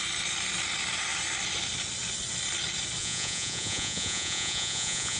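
Jura GIGA 6 automatic coffee machine frothing milk for two cafe lattes at once: a steady hiss of steam and milk foam spurting from the twin milk spouts into the glasses, over a faint low hum from the machine.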